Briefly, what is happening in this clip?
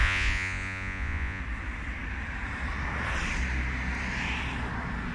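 Airplane flying over.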